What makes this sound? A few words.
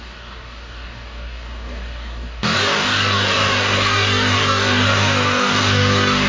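jigsaw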